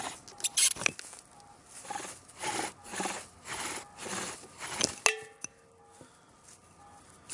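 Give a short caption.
Sycamore bow drill.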